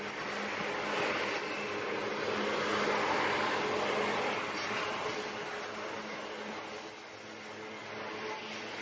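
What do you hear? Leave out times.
A long freight train of grain hopper wagons rolling past: a steady rumble and rush of steel wheels on the rails, swelling and easing a little as the wagons go by.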